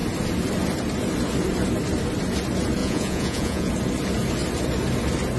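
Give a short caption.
Muddy floodwater rushing across a road, a steady noise of flowing water.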